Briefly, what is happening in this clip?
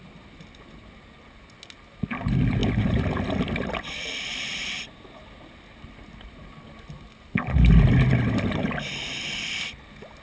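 Scuba regulator breathing underwater.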